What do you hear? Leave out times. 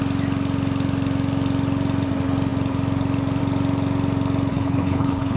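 A steady motor drone with a strong constant hum, unchanging in pitch and loudness throughout.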